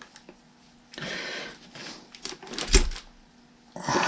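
Light scraping and small clicks of a metal pick working crash dirt out of a small RC plane's electric motor, with one louder knock about three seconds in.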